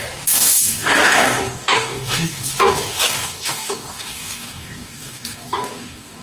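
Graco Magnum ProX19 airless paint sprayer's gun spraying paint in short hissing bursts. Two strong bursts come in the first second and a half, then two shorter, weaker ones. After about three seconds only faint clicks remain.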